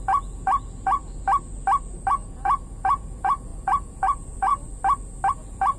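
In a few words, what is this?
rail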